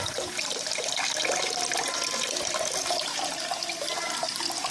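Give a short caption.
Water running steadily into a tub of koi, splashing and bubbling as fresh water is added to acclimatise the fish.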